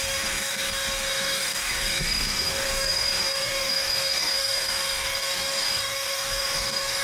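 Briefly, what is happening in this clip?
Small electric air pump spinning up.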